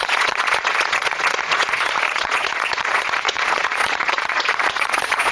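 Audience applauding with dense, steady hand clapping.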